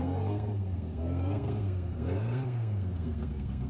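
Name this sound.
car engine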